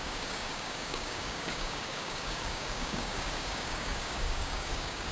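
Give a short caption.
A steady rushing outdoor noise, like running water.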